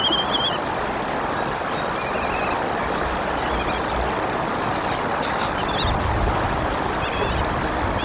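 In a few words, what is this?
eaglet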